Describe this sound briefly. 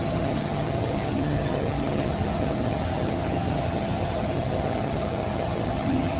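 MTR M-Train electric multiple unit slowing into a station: low running rumble that fades as it brakes, over a steady electrical whine.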